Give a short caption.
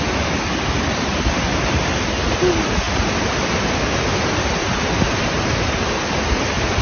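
Whitewater rushing and tumbling over rocks in a steep creek cascade: a loud, steady roar of falling water.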